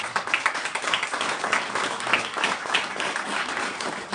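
Audience applauding, with the clapping starting suddenly a moment in.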